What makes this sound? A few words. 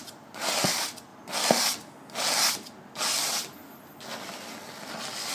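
scraping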